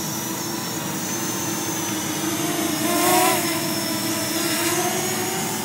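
Parrot Anafi quadcopter's propellers humming in flight, the pitch wavering slightly as it manoeuvres, with a brief louder swell about three seconds in.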